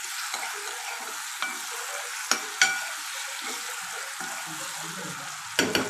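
Chopped tomatoes and green chilli paste sizzling in hot oil in a kadhai as the tomatoes soften, stirred with a metal spoon. The spoon clicks against the pan a few times, sharpest about two and a half seconds in and again near the end.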